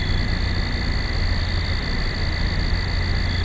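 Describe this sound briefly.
Night insects, crickets or similar, trilling steadily at several high pitches over a low steady hum, as picked up by a trail camera's built-in microphone.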